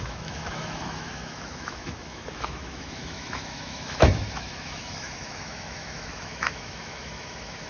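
The door of a 2018 Jaguar F-Type 400 Sport convertible is shut about four seconds in: a single heavy thump. A steady low rumble and a few faint clicks lie around it.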